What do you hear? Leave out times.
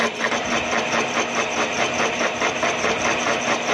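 Milling machine's disc cutter cutting into a metal workpiece.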